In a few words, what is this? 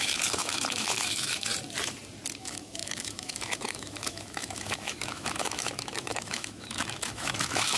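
candy wrapper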